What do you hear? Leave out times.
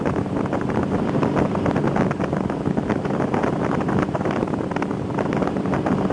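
Towing boat's engine running steadily at speed, with wind buffeting the microphone and the rush of water spray.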